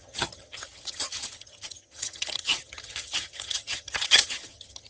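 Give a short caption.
Glossy slime being squeezed, folded and pressed by hand, crackling and clicking in dense runs as it is worked.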